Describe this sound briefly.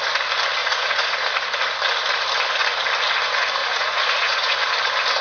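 Audience applauding: loud, dense, steady clapping.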